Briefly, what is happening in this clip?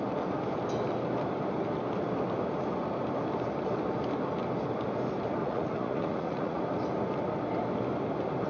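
Model train of maroon passenger coaches running steadily along the track, a continuous rolling noise of small wheels on rail, over the steady background hubbub of a busy hall.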